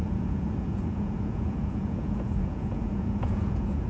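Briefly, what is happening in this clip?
Cabin noise inside a taxiing Boeing 737-800: the CFM56-7B engines at idle and the wheels rolling over the concrete taxiway give a steady hum and low rumble.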